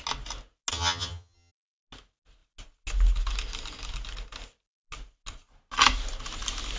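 Hand screwdriver turning small screws into a graphics card's metal backplate and water block, with irregular clicks and scrapes of the screwdriver and metal parts being handled, coming in short bursts with silent gaps between.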